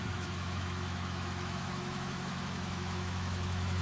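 A motor engine running steadily with a low hum, growing a little louder near the end.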